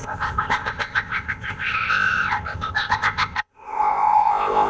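A dog whining and yelping while it begs for food: a run of quick yelps and short whines, then after a brief break one long, steady whine.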